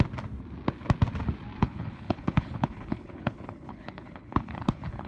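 Fireworks finale: aerial shells bursting in a rapid run of sharp bangs and crackles, several a second, thinning briefly about three and a half seconds in before more bangs near the end.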